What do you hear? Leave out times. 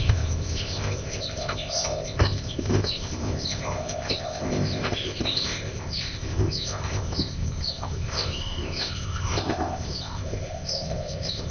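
Chickens clucking in the background.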